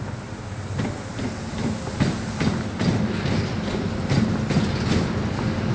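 A single locomotive running light, approaching and growing louder, with a steady low rumble and hum. From about a second in, its wheels click sharply over rail joints, more often and louder as it nears.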